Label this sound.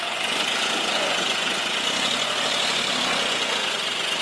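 tractor engine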